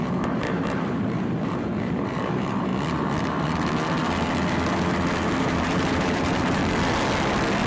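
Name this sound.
ATV engine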